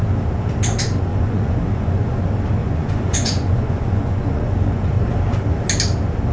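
Dog-training clicker clicked three times, a couple of seconds apart, each a quick double click, marking the dog's position at heel for a reward. A steady low hum runs underneath.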